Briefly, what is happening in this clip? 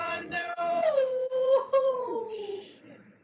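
A long, high wailing cry from one voice.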